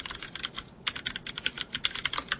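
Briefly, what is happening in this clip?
Fast typing on a TGR Alice ergonomic mechanical keyboard with a brass plate, 63.5 g Ergo Clear tactile switches (lubed and filmed) and GMK 9009 keycaps: a dense, steady stream of key clacks.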